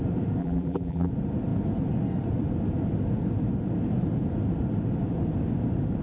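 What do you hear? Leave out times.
Steady cabin noise of an Airbus A320-214 in flight: the drone of its CFM56-5B engines and the rush of air past the fuselage, heard inside the cabin over the wing. It is a deep, even roar with a faint steady hum riding on it.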